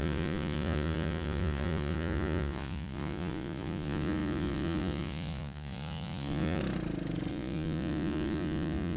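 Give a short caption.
Pit bike's small single-cylinder four-stroke engine running and revving up and down under way, picked up close by an on-bike camera.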